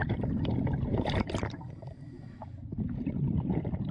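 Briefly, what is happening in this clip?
Scuba diver breathing through a regulator underwater.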